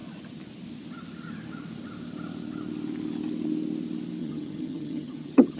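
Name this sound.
ambience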